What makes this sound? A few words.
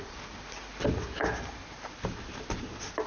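metal parts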